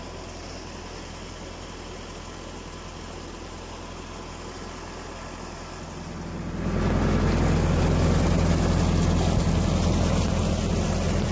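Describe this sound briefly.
Massey Ferguson 375 tractor's four-cylinder diesel engine running steadily under load, driving a tube-well turbine pump by belt and shaft, with water gushing from the outlet pipe into a tank.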